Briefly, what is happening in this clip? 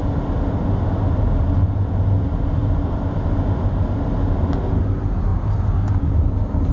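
Steady low rumble of a van's engine and tyres heard from inside the cabin while driving along a road.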